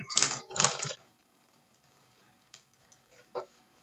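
Crinkling and scratching of plastic shrink wrap being picked at and torn off a cardboard trading-card box, in a few quick bursts during the first second. Near the end there is only a faint click and one short blip. The wrap is stubborn and does not come off easily.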